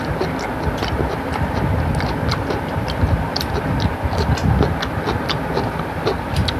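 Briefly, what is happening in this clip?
Close-miked eating by hand.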